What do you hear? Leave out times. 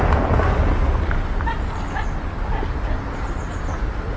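Outdoor street ambience.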